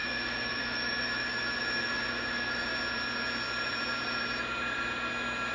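Audio from a National NC-173 vacuum-tube shortwave receiver tuned to HF digital-mode signals: steady band hiss with a few thin steady tones, the highest of which stops about four and a half seconds in.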